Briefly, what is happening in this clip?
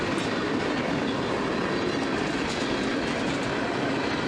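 Freight train of refrigerated boxcars rolling past: a steady, loud rumble of steel wheels on rail, with a few clicks as the wheels cross the rail joints.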